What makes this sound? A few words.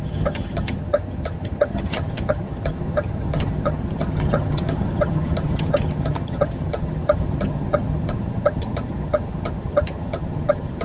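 turn signal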